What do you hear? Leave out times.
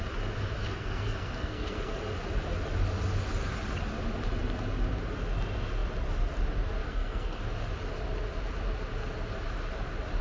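City street ambience: a steady low rumble of traffic and general urban noise, with faint higher tones coming and going.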